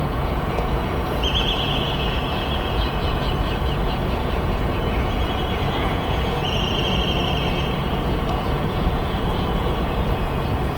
Sand Island ... Midway Atoll ... soundscape ...laysan albatross ... white tern ... black noddy ... bonin petrel ... Sony ECM 959 one point stereo mic to Sony Minidisk ... background noise...
United States, 25 December 1997